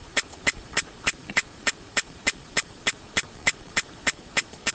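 Computer mouse clicking faintly and evenly, about three clicks a second.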